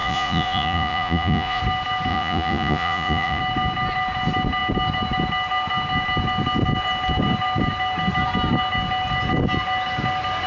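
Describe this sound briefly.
Dutch level-crossing warning bells starting up and ringing continuously, a rapid, steady multi-tone ringing, with an irregular low rumble underneath.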